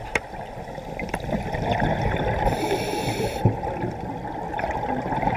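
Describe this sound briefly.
Scuba diver breathing through a regulator underwater.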